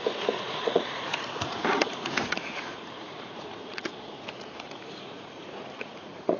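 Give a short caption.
Model train rolling past on sectional track: a steady rolling rattle with a faint motor whine and scattered sharp clicks.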